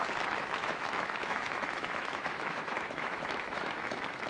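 Studio audience applauding, beginning suddenly and holding steady.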